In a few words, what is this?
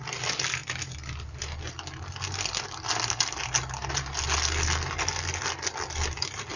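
plastic bag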